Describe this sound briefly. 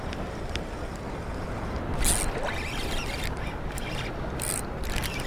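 Shallow surf water sloshing and trickling right at the microphone, with a spinning reel being cranked.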